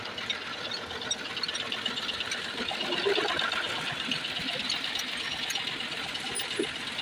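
Steady, fast mechanical rattling with spanners clinking on the metal of a stripped Hino diesel engine.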